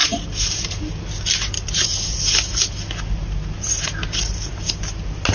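Folded paper leaflet being unfolded and handled: a string of short, crisp rustles and crinkles, over a low steady hum.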